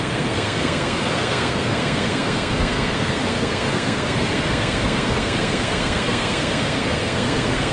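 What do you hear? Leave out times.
Big storm waves on Lake Superior breaking and washing on the shore, a loud, unbroken wash of surf noise.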